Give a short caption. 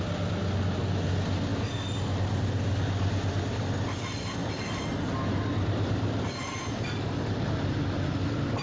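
Long freight train of hopper cars rolling past on a curve, the wheels squealing in many short high tones.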